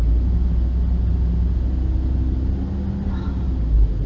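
Low, steady rumble of a car's engine and road noise heard from inside the cabin while driving, with a faint hum, and a brief low thump near the end.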